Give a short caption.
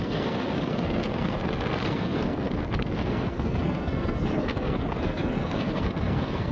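Steady wind buffeting a microphone on a moving motorcycle: a dense, unbroken rushing noise, heaviest in the low end.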